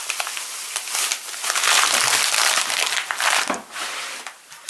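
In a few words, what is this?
plastic bag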